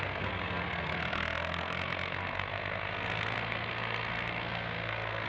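Tractor diesel engine running steadily and labouring under a heavy load while pulling a fully loaded sugarcane trolley uphill.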